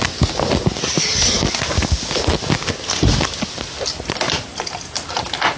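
Irregular clicks and taps as a German Shepherd puppy mouths and paws at a door stop, teeth and claws knocking on it and on the wooden floor.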